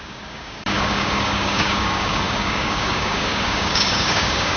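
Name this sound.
truck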